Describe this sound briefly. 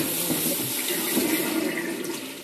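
Tap water running and splashing into a large metal wok as a hand swirls and sloshes it around to rinse it.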